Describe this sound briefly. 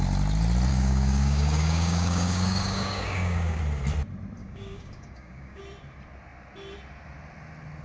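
Loaded diesel mini cargo truck passing close by.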